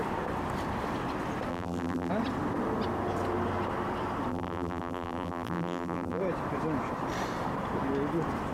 ул. Донская, Москва, Россия - Donskoy Monastery
The territory of the Donskoy Monastery. I sat on a bench and listened to what was happening around me. Frosty winter day, January 27, 2020. Recorded on a voice recorder.